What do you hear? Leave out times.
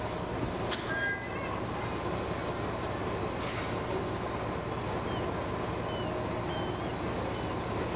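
A railway turntable slowly turning a GWR steam locomotive: a steady rumble and hiss.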